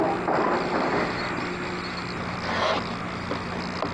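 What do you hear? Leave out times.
Knocks and clicks of hardware being handled while an LCD console drawer bracket is fitted.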